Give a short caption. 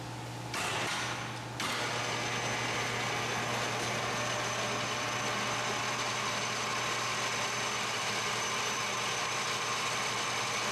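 Hardinge HLV-H toolroom lathe's spindle drive running with nothing in the spindle.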